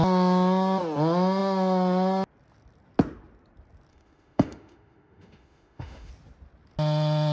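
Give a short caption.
Stihl two-stroke chainsaw running at full throttle in a felling cut, its pitch dipping briefly under load.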